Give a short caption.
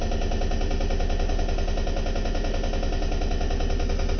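Steady low mechanical rumble and hum, like a machine running.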